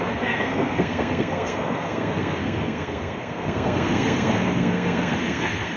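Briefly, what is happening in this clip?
Electric multiple-unit (EMU) suburban local train passing close at speed: a loud, steady rush and rumble of wheels and coaches on the rails.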